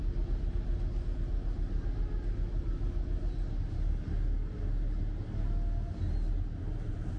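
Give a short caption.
Chao Phraya express boat's diesel engine running with a low rumble and a steady throb as the boat docks at a pier.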